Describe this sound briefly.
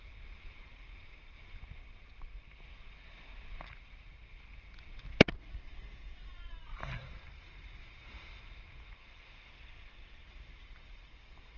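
Sea washing below the cliff and a low rumble of wind on a head-mounted camera's microphone, with a few sharp knocks against the rock.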